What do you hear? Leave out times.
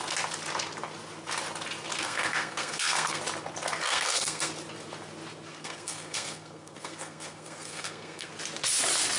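Plastic packaging of a sticker starter pack and its foil sticker packets crinkling as they are handled: short rustles early.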